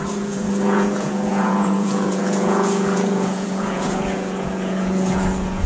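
A steady engine drone holding one pitch throughout, with faint voices in the background.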